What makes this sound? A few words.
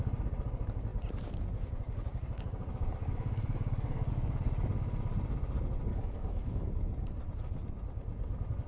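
motorcycle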